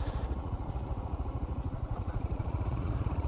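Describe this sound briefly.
Motorcycle engine running steadily while riding, a fast, even low pulsing.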